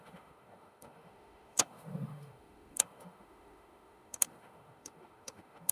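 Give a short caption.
A string of sharp, single clicks at uneven intervals over faint hiss.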